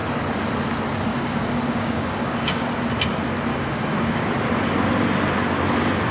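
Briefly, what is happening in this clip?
Steady road traffic noise from cars on a wide multi-lane city road.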